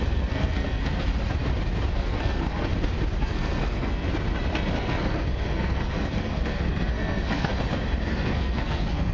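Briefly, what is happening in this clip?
A long freight train's cars rolling past, wheels clattering steadily on the rails.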